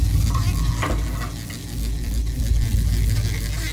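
Experimental improvised percussion: a rustling, scraping noise texture over a low rumble, with one sharp knock about a second in.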